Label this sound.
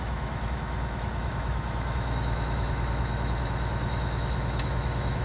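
truck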